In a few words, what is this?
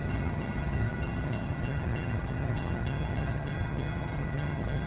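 freight train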